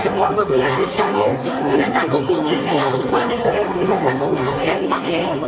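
Indistinct chatter of many people talking at once, with a low steady hum underneath.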